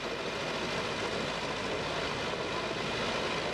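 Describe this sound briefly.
Large wood chipper running steadily: engine and chipping noise in one continuous, dense din.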